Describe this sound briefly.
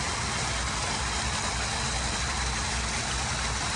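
Water raining down from a cooling tower's fill into its basin: steady heavy splashing, the tower draining down after the condenser pump has stopped, with a low rumble underneath.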